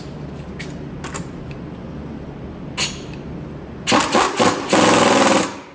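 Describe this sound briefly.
Impact wrench spinning the top mount nut down a strut shaft and hammering it tight: three short bursts.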